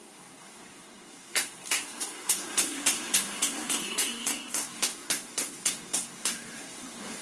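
About eighteen sharp, crisp taps in a steady rhythm, roughly three to four a second, from work at a traditional hand-spun potter's wheel as a clay pot is shaped. They start about one and a half seconds in and stop about a second before the end, over a faint low hum.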